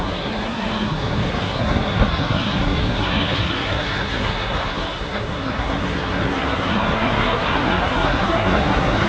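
DAF tractor unit without a trailer driving past at low speed, its six-cylinder diesel engine running under tyre noise and slowly growing louder as the truck approaches and turns by.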